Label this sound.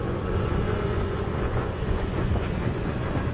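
scooter engine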